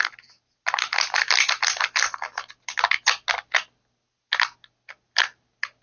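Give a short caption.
Sealed lid of a Kinder Joy egg's toy half crinkling and crackling as fingers pick at it and peel it back. Scattered sharp crackles.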